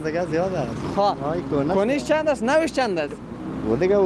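Men talking, with car traffic on the street in the background.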